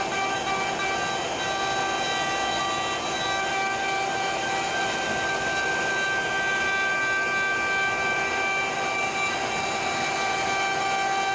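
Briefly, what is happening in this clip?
CNC router spindle cutting into wood on a Romaxx WD-1 CNC machine: a steady high whine over the rush of the dust-collection vacuum.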